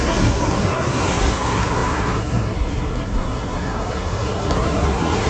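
Sea surf washing and breaking against the rocks of a stone breakwater, with wind buffeting the microphone. A brief high squeal sounds about two seconds in.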